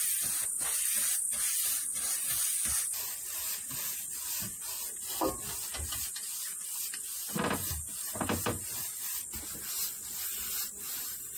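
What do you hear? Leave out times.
Paintbrushes stroking a coat of finish onto a rough wooden slab tabletop: a long run of short, scratchy bristle-on-wood strokes, with a few louder knocks along the way.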